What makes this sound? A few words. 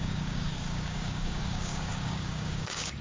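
slingshot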